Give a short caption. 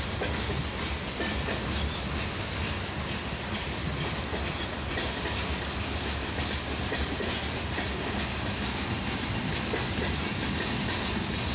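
Freight cars of a CN train, centerbeam flatcars loaded with lumber and boxcars, rolling steadily past: a continuous rumble with wheels clacking over the rail joints, and a few louder knocks in the later part.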